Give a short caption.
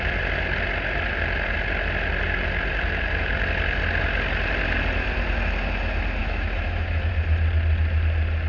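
Paramotor engine and propeller running in flight with wind rushing past.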